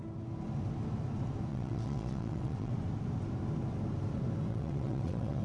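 Steady low rumble of a Boeing 777-300ER in flight, heard from inside the cabin. The engine and airflow noise gets louder about a second in.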